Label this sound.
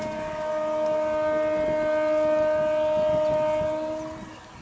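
train horn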